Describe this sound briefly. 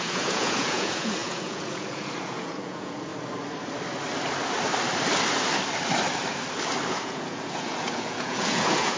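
Small ocean waves breaking and washing up onto a sandy beach.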